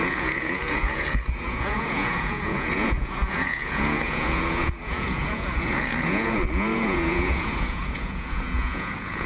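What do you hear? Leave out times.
Motocross bike engine heard from onboard at race pace, revving up and down again and again through corners and straights, with other dirt bikes running close by. Heavy wind rumble on the camera microphone.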